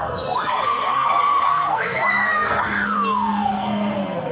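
Police car siren sweeping quickly up and down in a yelp, holding one steady tone for about a second, then yelping again. About three seconds in it winds down in a long falling glide as it is switched off. A low steady tone sounds under it for a couple of seconds.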